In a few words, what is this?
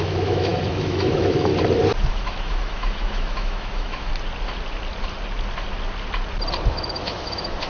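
knocking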